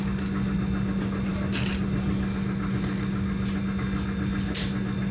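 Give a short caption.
Bark and dry leaf litter being shifted by hand in a clear plastic tub.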